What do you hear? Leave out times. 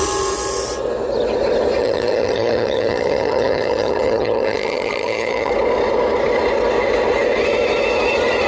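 Radio-controlled excavator and dump truck working: the steady whir of small electric motors and gears.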